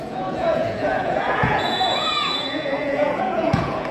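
Players and spectators shouting at an outdoor football match, with two thuds of the football, one about one and a half seconds in and one near the end. A brief high, steady whistle sounds in the middle.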